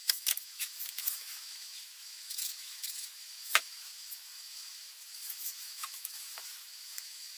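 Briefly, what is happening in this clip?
Paper and cardstock being handled and pressed down on a tabletop: scattered light taps and rustles.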